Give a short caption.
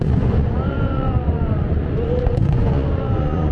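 Aerial fireworks shells bursting: a continuous low rumble of booms with a few sharp cracks.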